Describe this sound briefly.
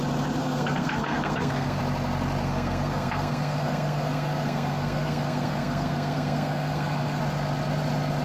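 JCB backhoe loader's diesel engine running steadily while the backhoe digs.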